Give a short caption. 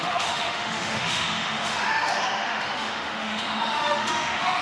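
Live basketball game sound in a large gym: a basketball bouncing on the hardwood court under a steady hubbub of players' and spectators' voices echoing in the hall.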